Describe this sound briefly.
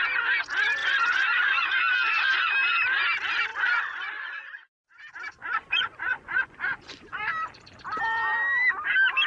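A flock of gulls calling: many harsh cries overlapping.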